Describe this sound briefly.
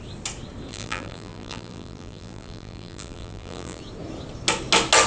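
Steel column formwork being unbolted: light metal clicks and taps from loosening the nuts.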